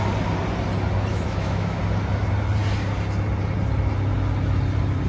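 Steady low drone of a running motor, holding a constant pitch throughout, with a faint click near the end.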